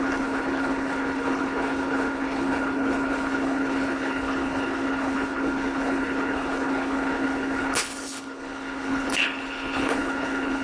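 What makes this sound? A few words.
TIG welder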